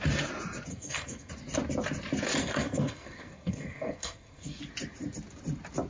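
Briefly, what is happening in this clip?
Markers scratching and tapping on small plastic toy figures: scattered faint clicks and taps.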